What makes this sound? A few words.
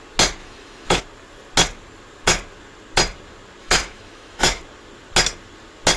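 hammer on anvil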